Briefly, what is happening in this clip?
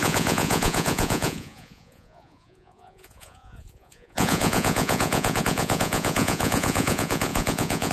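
Many machine guns firing full-auto at once, a dense, continuous rattle of overlapping shots.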